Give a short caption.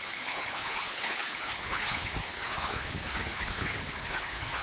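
Wind buffeting the microphone of a skier going downhill at speed, over a steady hiss of skis running on snow.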